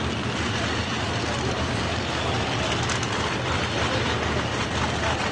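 Two no-prep drag racing cars' engines idling loudly and steadily at the starting line while staging, before launch.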